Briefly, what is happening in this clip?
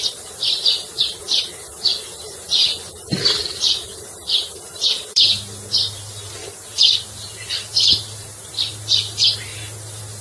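Sparrows chirping.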